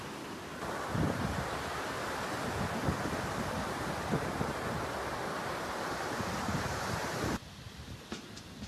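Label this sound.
ocean waves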